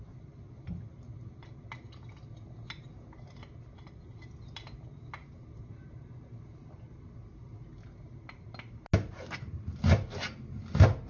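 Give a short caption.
A spoon scraping red seasoning paste out of a ceramic bowl into a pan of stew, with a few light clinks.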